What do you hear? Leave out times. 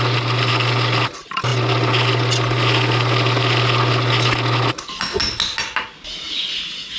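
Drill press motor running steadily while it drills pin holes through wooden knife-handle scales.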